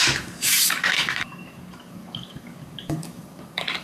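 Plastic bottle of Fanta soda being twisted open: the carbonation escapes in several sharp hissing spurts over the first second and a half, followed by a few small clicks of the cap and bottle near the end.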